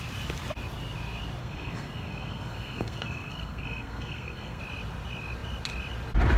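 Crickets chirping faintly, a steady run of short, evenly spaced chirps. About six seconds in this cuts to a car driving with all the windows down: loud wind and road rumble.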